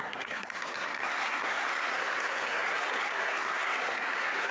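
Audience applauding: a few scattered claps at first, building within about a second into steady, dense applause.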